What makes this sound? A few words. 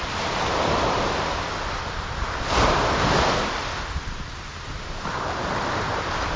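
surf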